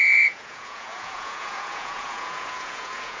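One short, loud blast on a sports whistle, the starting signal for a children's race. It is followed by a crowd applauding, which grows a little louder.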